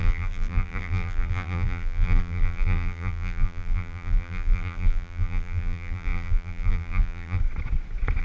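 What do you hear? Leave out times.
Mountain bike riding fast over a rough, stony dirt track: wind buffeting the camera microphone in a steady low rumble, with the bike and tyres rattling over stones and occasional sharp knocks.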